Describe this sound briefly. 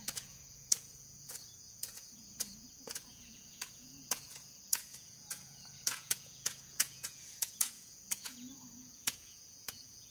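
Insects shrilling steadily in a high band.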